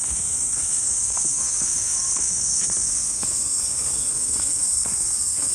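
Steady high-pitched shrilling of an insect chorus, with faint footsteps ticking underneath.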